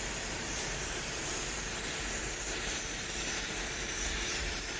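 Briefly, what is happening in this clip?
Aerosol spray paint can hissing steadily as a thin black outline is sprayed, the nozzle pressed finely to control the line.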